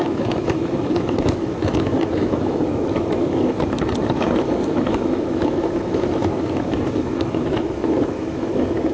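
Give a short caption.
Model diesel multiple unit running along the track.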